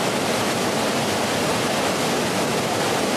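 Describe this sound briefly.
Mountain stream rushing over boulders and small cascades.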